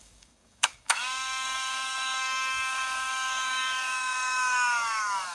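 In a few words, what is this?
camera motor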